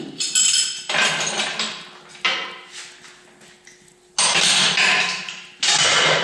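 Metal clanking and clattering: about six sharp hits, each ringing out briefly, the two loudest near the end, as hand tools and metal parts are handled in the shop.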